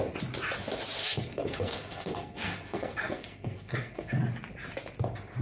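A dog making short vocal sounds and breathing, amid a run of quick scuffs and knocks, busier in the first half.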